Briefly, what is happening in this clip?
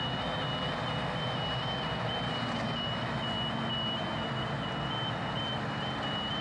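Claas Jaguar 870 forage harvester chopping maize, with a tractor alongside: a loud, steady drone of engines and chopper.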